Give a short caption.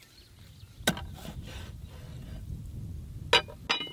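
Sharp chops of a machete on a wooden cutting board while cutting up rohu fish.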